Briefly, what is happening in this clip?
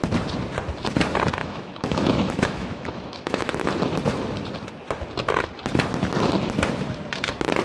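Aerial firework shells from a Setti Fireworks display bursting in a dense, continuous barrage.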